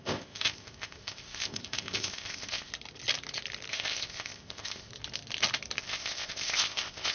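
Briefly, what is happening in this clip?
Foil trading-card pack wrapper crinkling as it is handled and torn open by hand, in irregular bursts.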